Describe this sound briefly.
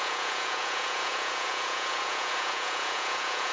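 Generator engine running loudly and steadily: a constant drone with a thin, steady whine over it.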